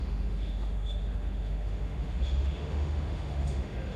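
Outdoor ambience: a steady low rumble on the microphone, with small birds giving short, faint, high chirps every so often.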